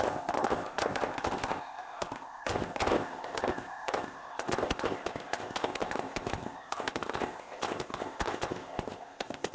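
Aerial fireworks going off in rapid succession: a dense run of bangs and crackling, with a long, slightly falling whistle running underneath.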